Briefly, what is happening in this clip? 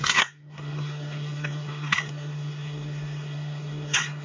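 Small electric motor of a moving plastic cat toy whirring steadily, with several sharp clicks and knocks.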